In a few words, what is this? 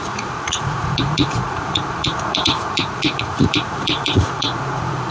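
stylus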